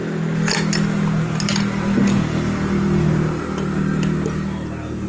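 Sharp Tiger pump air rifle being handled: a few sharp clicks and light knocks, the clearest just under a second in and again near two seconds, over a steady low hum.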